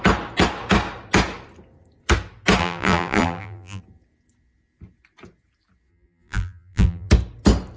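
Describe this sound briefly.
Cleaver chopping through a Cornish hen onto a wooden cutting board.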